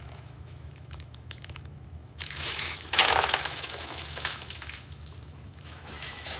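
Small cardboard box of candies tipped up and shaken into the mouth: a loud rattling rush of candies from about two and a half seconds in, lasting around two seconds, with a shorter shake near the end.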